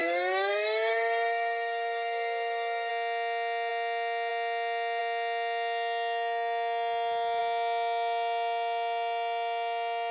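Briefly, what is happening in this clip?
Electric miniature rotating siren winding up.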